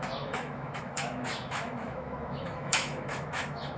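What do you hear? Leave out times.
Ebru marbling brush tapped again and again to sprinkle acrylic paint onto the size in the trough.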